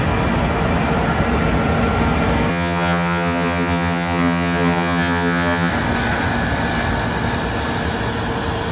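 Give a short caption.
John Deere T560i combine harvester running while cutting and threshing wheat.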